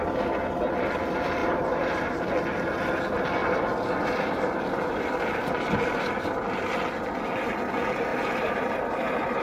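Handheld can of polyurethane mounting foam hissing and sputtering steadily as a bead of foam is laid into the gap between logs, easing off briefly near the end.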